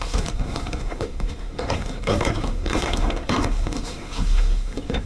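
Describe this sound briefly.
Sports card boxes (2020 Topps Museum Collection) being handled on a table: scattered knocks and taps of cardboard boxes set down and moved, with plastic wrapping crinkling.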